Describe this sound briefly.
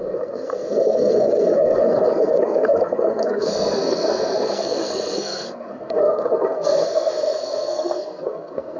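Scuba diver breathing through a regulator underwater: a hiss on each inhale and a long rush of exhaled bubbles, about five breaths in all, each exhale starting suddenly and fading away.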